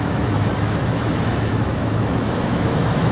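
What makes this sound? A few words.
background noise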